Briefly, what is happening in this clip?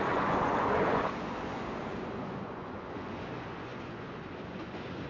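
Double-stack container cars of a freight train rolling past: a steady rumble of steel wheels on rail with repeated clicks.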